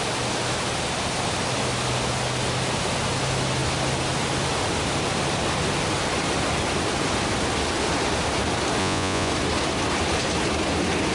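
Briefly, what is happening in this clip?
Steady rushing noise.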